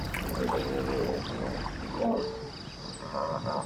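Hippopotamus calls from a pod in the water: a wavering call about a second in and a shorter one at about two seconds, over a low rumble. Near the end a frog chorus starts up.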